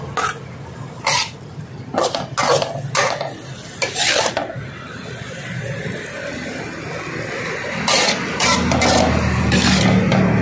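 Metal spatula scraping and clanking against a metal wok as stir-fried pork and greens are scooped out onto a plate. The strokes come in two bursts, several in the first few seconds and more from about eight seconds in, over a steady low hum.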